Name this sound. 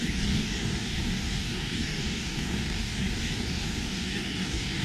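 road traffic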